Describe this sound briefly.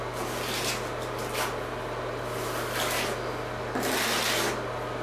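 Brush scrubbing liquid waterproofing membrane onto fiberglass mesh tape in a wall-to-floor corner on cement board and concrete.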